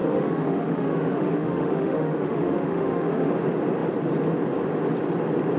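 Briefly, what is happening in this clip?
Airplane cabin noise in flight.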